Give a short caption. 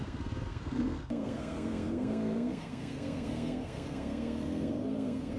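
Dirt bike engine revving up and easing off again and again as it is ridden over rough trail, with a few sharp knocks and rattles from the bike.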